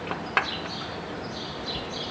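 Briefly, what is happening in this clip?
Small birds chirping.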